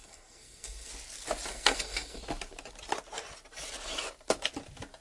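Foil-wrapped trading card packs crinkling and tapping as stacks of them are set down and squared up on a table, with scattered light clicks, the sharpest about four and a half seconds in.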